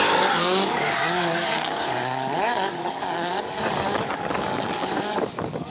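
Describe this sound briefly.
Drift cars' engines revving up and down hard as they slide through the corners, with tyres squealing under the slide. Voices can be heard alongside.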